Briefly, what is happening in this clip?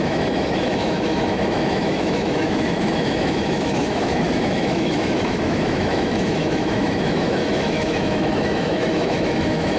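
Loaded freight train of coal hopper cars rolling past close by: a steady rumble and clickety-clack of steel wheels on the rails, with the cars rattling.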